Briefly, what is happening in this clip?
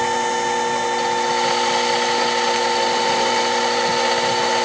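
Sherline mini lathe running with a steady whine from its motor and spindle while the tool turns down the outside diameter of an aluminum workpiece.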